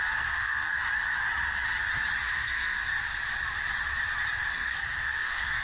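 A huge flock of snow geese calling together in flight: a dense, steady din of countless overlapping honks with no single call standing out.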